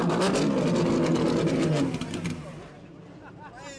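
TC Pista race car's engine running loud and close, then dropping away sharply about two and a half seconds in. Voices follow near the end.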